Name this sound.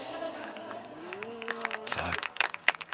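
applause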